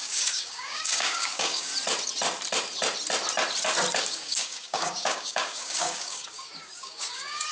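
Bamboo strips clicking and rattling against one another as they are woven into a basket by hand, in quick, irregular snaps about three or four a second.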